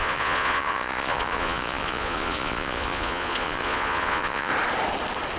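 Studded bicycle tyres rolling at speed on wet pavement, a steady hiss, with wind rumbling on the microphone.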